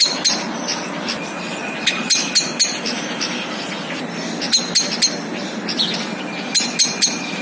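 Common blackbird (Turdus merula) giving sharp 'chink' calls in quick runs of three or four notes, the runs coming about every two seconds.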